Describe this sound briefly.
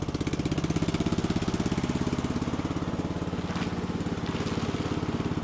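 Riding lawn tractor's engine running just after a cold start.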